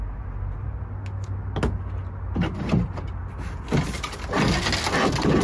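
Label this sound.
car tailgate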